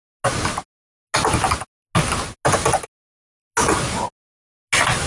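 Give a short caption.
Computer keyboard typing in about eight short bursts of rapid keystrokes.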